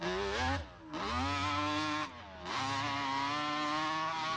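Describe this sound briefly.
Yamaha Banshee quad's two-stroke twin engine, built with a 4mil China cylinder and carburettors, revving hard and running through the gears, its pitch rising and falling with the throttle.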